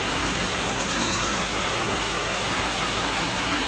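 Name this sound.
waterfall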